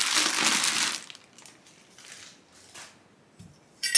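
Plastic packaging crinkling as it is handled, loudest for about the first second, then fainter rustles, with a short, brighter burst near the end.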